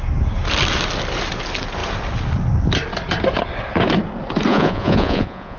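Hands rummaging through junk in a metal dumpster: plastic trash bags and cardboard rustle, then a run of sharp clatters and knocks as loose items are shifted, the loudest about four and a half seconds in.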